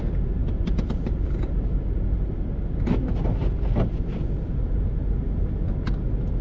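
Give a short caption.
Steady low rumble of a car's cabin in slow traffic.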